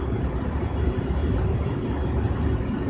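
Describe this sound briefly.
Running noise of an electric train heard from inside, at the front of the train: a steady low rumble with a faint high tone that comes and goes.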